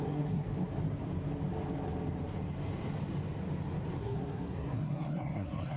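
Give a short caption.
Inside a 2011 NABI 40-SFW transit bus under way.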